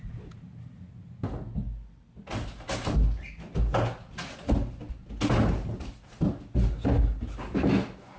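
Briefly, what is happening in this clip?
Irregular thumps and knocks in a small room, some of them door-like bangs, from the camera being handled and moved about.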